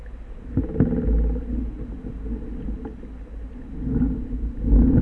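Underwater sound picked up by a camera on a speargun: a low rumble of moving water, joined about half a second in by a steady droning hum, with a few sharp clicks at about that moment.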